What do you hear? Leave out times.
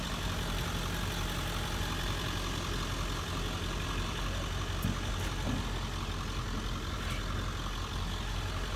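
An engine idling steadily with a low hum, and a few faint clicks over it.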